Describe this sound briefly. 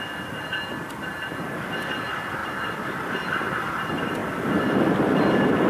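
Amtrak passenger train approaching from a distance.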